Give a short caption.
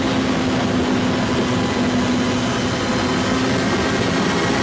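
Sports motorcycle engine pulling hard at very high speed, its note rising slowly as the bike accelerates from about 70 to about 150 mph, under a heavy rush of wind noise.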